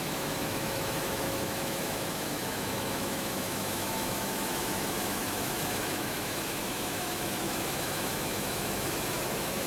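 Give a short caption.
Steady industrial noise from a coil car mat production line: machinery and the fans and blowers of its long enclosed oven. It is an even, hiss-like roar with a faint steady high whine.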